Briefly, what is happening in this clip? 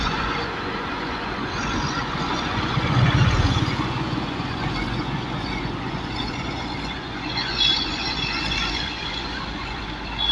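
Caterpillar motor grader's diesel engine running steadily as the grader drives over and spreads crushed stone with its blade.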